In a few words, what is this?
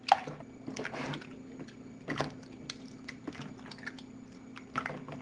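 slime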